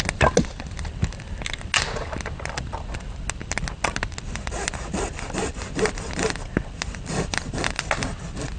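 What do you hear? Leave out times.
Wood being cut with a hand saw in rasping strokes, over a campfire crackling and popping.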